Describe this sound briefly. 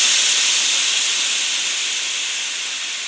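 Steam hissing from a pot, a steady high hiss that starts suddenly and slowly fades away.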